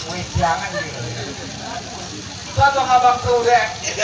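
Performers' voices through a stage public-address system, loudest and most drawn-out about three seconds in, with a few short low thumps underneath.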